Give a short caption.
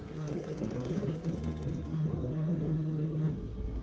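Fishing boat's engine running steadily with wind and water noise.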